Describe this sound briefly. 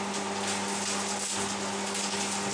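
Breaded tofu slices sizzling in hot frying fat in a pan.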